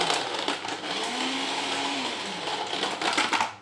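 Electric countertop blender running, crushing ice cubes and mango pieces, with the ice clattering in the jar; the motor cuts off near the end.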